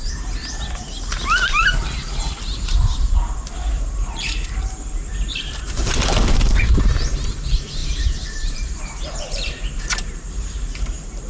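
Birds chirping and calling, with short rising chirps early on. About halfway through comes a rush of wing flapping that lasts about a second and is the loudest sound.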